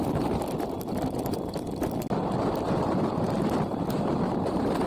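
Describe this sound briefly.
Wind buffeting a trail camera's built-in microphone: a loud, steady rushing noise.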